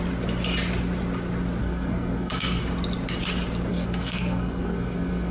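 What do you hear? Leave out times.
Metal spoon stirring in a small ceramic bowl.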